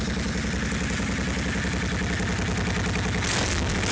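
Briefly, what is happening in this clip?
Suzuki Boulevard M50's V-twin engine idling steadily through its chrome dual exhaust, with an even pulsing beat.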